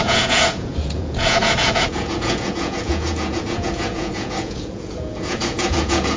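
Hand sanding the painted edge of a wooden cabinet with a red sanding pad: quick back-and-forth rubbing strokes in runs, pausing briefly about half a second in and again about four and a half seconds in. The corners of the fresh chalk-style paint are being lightly sanded down.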